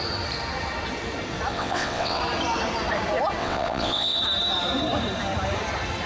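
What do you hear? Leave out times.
Indoor volleyball rally.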